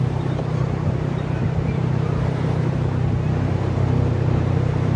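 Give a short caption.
An engine's low steady hum, growing gradually louder, over the wash of surf and wind.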